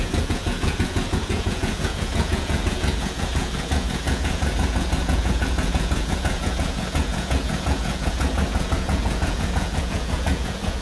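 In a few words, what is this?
tractor engine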